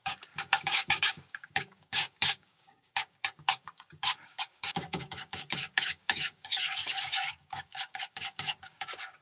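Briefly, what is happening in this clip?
A plastic spoon scraping and tapping in a small stainless steel pot, working food in quick strokes.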